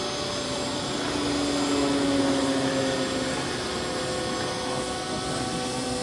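90 mm electric ducted fan of a radio-controlled model jet, running on a six-cell battery, whining steadily with a rush of air as the plane flies overhead. It grows a little louder about one and a half seconds in, its pitch sagging slightly as it passes.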